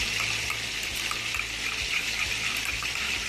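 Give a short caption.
A metal spoon stirring a thick mix of mayonnaise, chilli sauce and tomato sauce in a glass bowl, with scattered light clicks of the spoon against the glass, over a steady crackling hiss.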